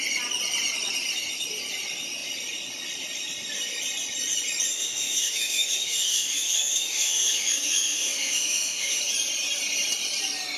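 SRT high-speed train slowing into a station platform, its brakes and wheels giving a steady, high-pitched squeal of several tones together over a low running rumble.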